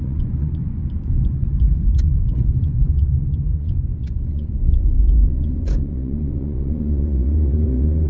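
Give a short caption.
Car driving through city streets: a steady low rumble of engine and road noise.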